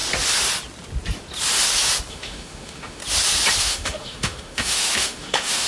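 Push broom sweeping a dry dirt yard, its bristles scraping and swishing across the packed earth in repeated strokes about every second and a half.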